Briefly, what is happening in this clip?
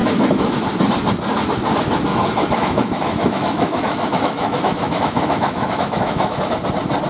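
Steam-hauled heritage passenger train in motion, heard from an open carriage window: steady running noise of the coaches with a rapid patter of small clicks from the wheels on the track.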